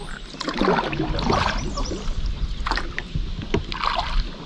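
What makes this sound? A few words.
paddle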